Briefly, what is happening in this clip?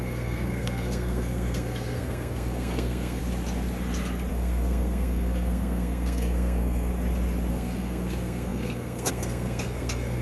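Small 4-watt, 120-volt AC gear motor humming steadily as it turns a homemade lure turner at about 5–6 rpm.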